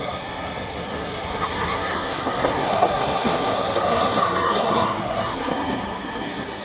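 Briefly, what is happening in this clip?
A tram passing on the street.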